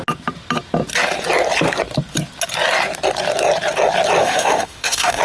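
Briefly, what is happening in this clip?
Metal spoon stirring a thin chilli dipping sauce in a wooden mortar.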